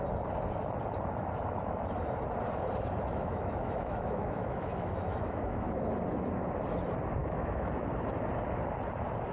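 Steady distant drone of a high-speed passenger catamaran running toward the shore, with a couple of brief low bumps.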